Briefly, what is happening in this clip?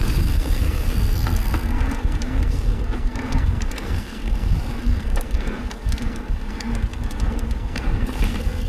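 Santa Cruz Hightower mountain bike riding fast down a dirt singletrack: constant wind rumble on the camera microphone over the hiss of tyres on dirt, with frequent knocks and rattles from the bike over bumps.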